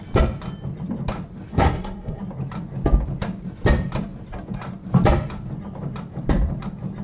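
1910 International Harvester Famous 8 hp single-cylinder stationary engine firing on its own, with five sharp exhaust bangs coming irregularly a second or two apart.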